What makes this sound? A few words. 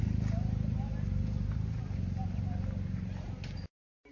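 motorcycle engine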